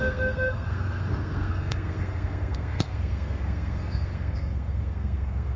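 MTR M-Train's door-closing warning beeping rapidly in two tones and stopping about half a second in, followed by a few sharp clunks as the doors shut. A steady low rumble from the train's running equipment carries on underneath.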